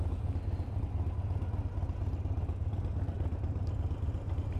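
Royal Enfield Interceptor 650 parallel-twin motorcycle being ridden: a steady, loud low rumble of wind on the microphone over the running engine.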